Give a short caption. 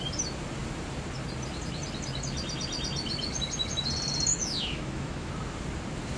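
Caged mixto, a hybrid of a canary and a wild finch, singing.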